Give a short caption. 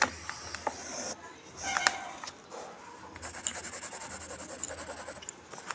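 Pencil scratching on paper in short, irregular strokes as lines are drawn, faint, with a low hum coming and going underneath.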